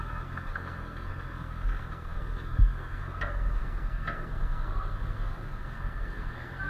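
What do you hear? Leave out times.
Motorcycle engine idling and pulling away at low speed, a steady low drone throughout.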